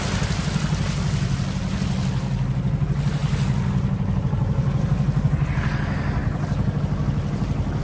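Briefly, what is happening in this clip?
A motorboat's engine running steadily with a low, fast-pulsing hum, under the continuous rush and splash of the bow wave along the hull.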